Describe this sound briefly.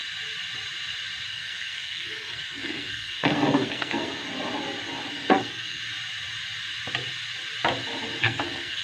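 Steady hiss from a large pan of milk heating on the stove.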